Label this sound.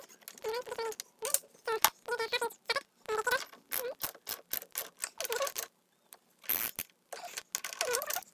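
ratchet wrench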